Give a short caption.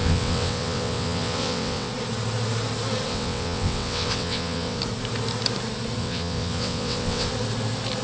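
Honeybee swarm humming steadily as the bees crowd and fly around the hive's entrance hole.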